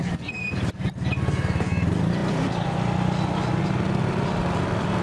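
Motorbike engine running steadily while riding, dipping briefly in level about a second in.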